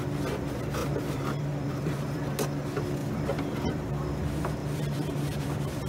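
An applicator pad rubbing cleaner back and forth across the underside of a car hood: a soft, steady scrubbing with a few light clicks.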